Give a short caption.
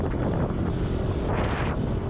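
An ATV engine running steadily under way, its pitch rising and falling as the throttle changes.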